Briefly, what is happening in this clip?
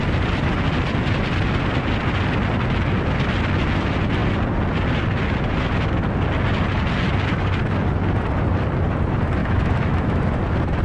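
A dual-sport motorcycle riding a gravel road: steady wind noise buffeting the microphone over the bike's engine running at a steady cruise.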